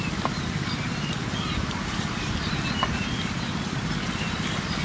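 A knife slicing raw liver on a wooden cutting board, with a few soft taps of the blade on the board, over a low steady rumble. Small birds chirp in the background.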